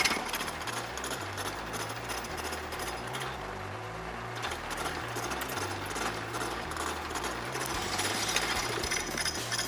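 A 160 mm face mill on a 1947 Kearney & Trecker 2HL milling machine's vertical head cutting across a metal plate, giving a steady, rhythmic chattering noise. The cutter is at the upper limit of what this vertical head can handle.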